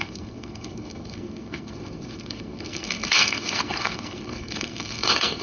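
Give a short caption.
Thick pastel slime being stretched, folded and squished by hand.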